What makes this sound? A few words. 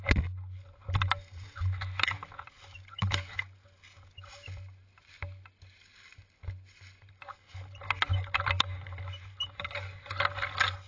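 footsteps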